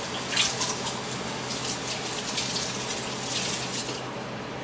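Water running steadily with a few brief louder surges; it stops about four seconds in.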